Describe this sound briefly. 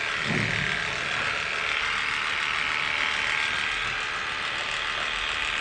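Electric dog grooming clippers running steadily while shaving a puppy's coat, with a few faint soft knocks.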